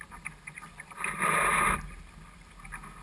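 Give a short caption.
Water washing against the hull of a small sailboat under way, with wind on the microphone and a few sharp knocks.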